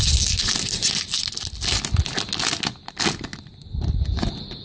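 Shiny foil wrapper of a trading-card pack being torn open by hand: crinkling and tearing for about three seconds, then quieter rustling as the cards are slid out of the pack.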